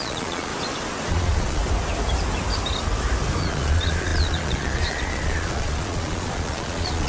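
Storm ambience: a steady hiss of rain and wind, with a low rumble that sets in about a second in and short bird chirps over the top. It cuts off suddenly near the end.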